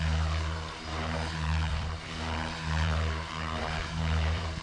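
Blade Fusion 550 electric RC helicopter in flight at raised head speed: the main rotor hums and whooshes with a motor whine. It swells and fades in a regular rhythm about four times as the helicopter manoeuvres.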